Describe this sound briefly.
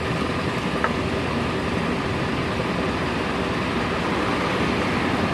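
Steady rumble of road traffic, an even wash of noise with no single event standing out.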